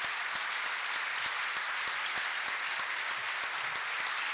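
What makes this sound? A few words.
applause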